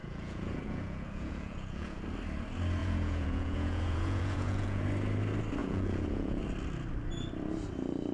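Small single-cylinder 100 cc motorcycle engine running while riding through street traffic, getting louder about two and a half seconds in as it pulls harder, then easing off near the end.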